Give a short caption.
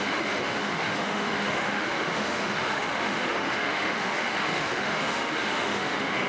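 Container freight train passing: wagons rolling along the rails, with clickety-clack and some high wheel squeal over a steady hum.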